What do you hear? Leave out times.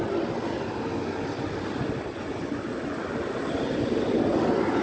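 An Endeavour diesel railcar running past close below.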